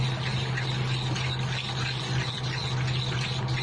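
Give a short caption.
Egg-and-tomato broth bubbling in a wok as it comes to the boil.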